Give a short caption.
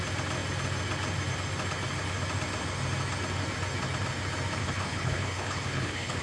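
Hardinge HLV-H toolroom lathe running steadily, with its power feeds engaged: a constant motor and gear hum. A few faint clicks come through.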